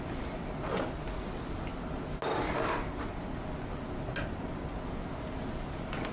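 Hand tap in a T-handle tap wrench being turned to cut a thread in a cast metal flange, giving a few sharp metallic clicks and one louder knock about two and a half seconds in.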